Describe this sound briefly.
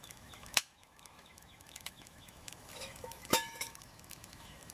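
Wood campfire crackling, with irregular sharp pops over a steady low rush of burning.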